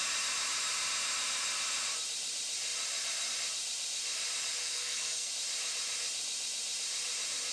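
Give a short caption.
Belt sander running with a steady hiss as a homemade steel drill bit is ground against the belt to break down its edge.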